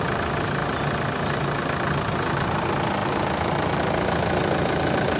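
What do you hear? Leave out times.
Renault Mégane II 1.9 dCi 130 turbodiesel four-cylinder engine idling steadily, heard from above the open engine bay.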